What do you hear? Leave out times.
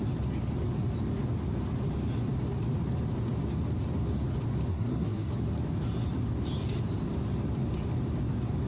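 Steady low rumble of an Airbus A330-300 passenger cabin in flight.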